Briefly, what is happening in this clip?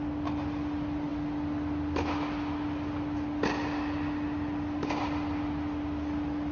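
Tennis balls struck back and forth with racquets in a rally on an indoor clay court.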